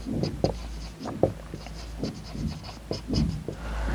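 Marker pen writing on a whiteboard: faint, irregular short strokes as words are written.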